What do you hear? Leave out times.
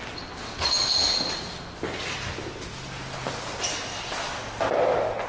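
Canvas-jacketed fire hose being dragged and laid out across a concrete floor, mixed with footsteps.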